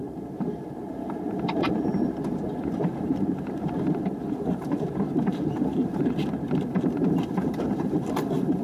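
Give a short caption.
Four-wheel-drive vehicle's engine and drivetrain heard from inside the cab as it crawls over a rough dirt trail, with scattered knocks and rattles from the bumps.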